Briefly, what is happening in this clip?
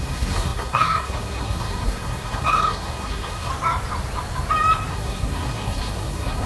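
Chickens clucking faintly.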